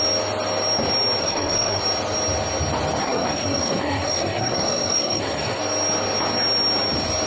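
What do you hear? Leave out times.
A steady mechanical drone with a thin high whine runs throughout.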